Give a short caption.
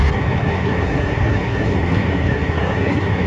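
Fire engine's diesel engine idling steadily with a low rumble, the sound shifting abruptly a few times.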